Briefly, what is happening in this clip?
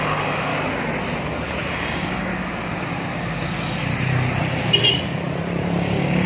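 Motor vehicle engines running and passing on a street.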